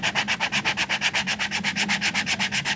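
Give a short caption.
Steel knife blade being sharpened with a handheld abrasive block, rasping back-and-forth strokes.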